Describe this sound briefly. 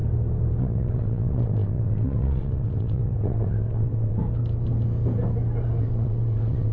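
Cabin noise of the Resort Shirakami train (Aoike set) running along the line: a steady, loud low drone with a constant hum from the railcar's running gear and engine.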